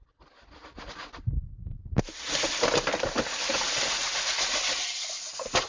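Brewing grains poured into a stainless brewing kettle of warm water for the mash: a steady rushing hiss of grain starts suddenly about two seconds in and eases off near the end.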